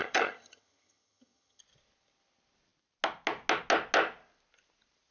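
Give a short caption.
Mallet striking the handle of a wood chisel in quick bursts of light, rapid blows, several rounds separated by pauses. The chisel is chopping a small notch into the wood just short of a marking-gauge line.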